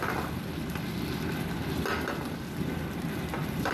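Thick chicken adobo sauce bubbling and sizzling in a nonstick frying pan while a metal ladle stirs it, with a couple of sharper scrapes of the ladle against the pan about two seconds in and near the end.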